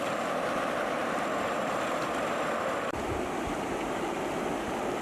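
Shallow river rushing over stones, a steady wash of water noise. About three seconds in it cuts suddenly to a slightly quieter, softer stretch of the same kind of flowing water.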